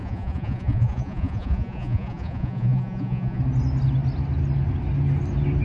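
Road traffic rumble with a low engine drone that grows louder in the second half, as of a heavy vehicle passing, with faint scattered bird chirps over it.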